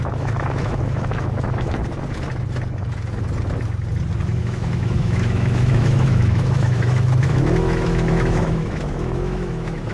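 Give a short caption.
Engine of an open side-by-side off-road vehicle running steadily as it drives along a dirt track, with wind noise on the microphone.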